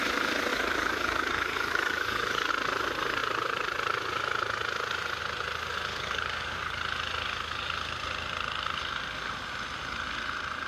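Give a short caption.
Helicopter flying low overhead and moving away, a steady rotor and engine noise that slowly fades.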